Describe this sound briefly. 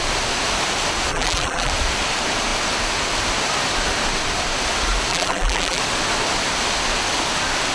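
Waterfall: water pouring down and splashing onto rocks in a steady, unbroken rush.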